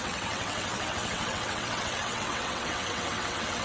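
HMT 1811 tractor's diesel engine running steadily at idle, with an even, rapid low pulse.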